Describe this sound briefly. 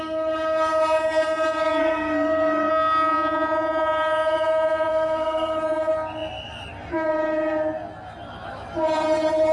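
Train horn blowing in long, steady blasts.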